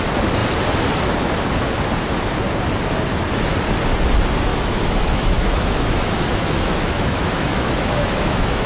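Fast mountain river rushing steadily, a dense even roar of water, with a stretch of louder low rumble about three and a half to five and a half seconds in.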